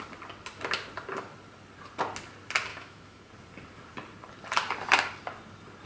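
Paper bag crinkling and rustling in short bursts, several times over, as it is lifted, tipped over a bowl and put down.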